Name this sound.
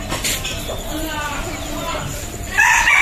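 rooster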